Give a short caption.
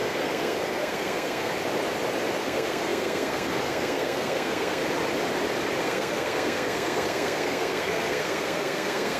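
Sea surf washing onto a sandy beach.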